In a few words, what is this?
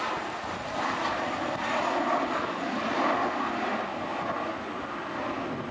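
jet engine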